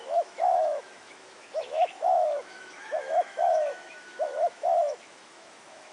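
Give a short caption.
Spotted dove cooing.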